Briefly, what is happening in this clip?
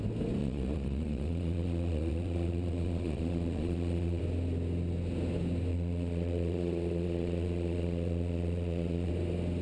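Single-engine light aircraft's piston engine and propeller running, heard inside the cockpit through a touch-and-go. The engine note is held low through the landing and ground roll.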